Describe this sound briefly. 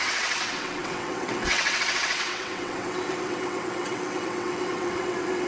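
Truck tyre changer machine running, a steady motor hum, with a few short bursts of air hiss.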